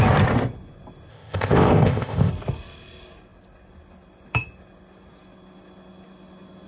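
Heavy pot magnet and metal block being handled: two loud bursts of handling noise, then one sharp metallic clink with a short ringing tone about four and a half seconds in.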